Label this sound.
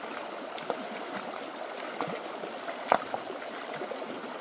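stream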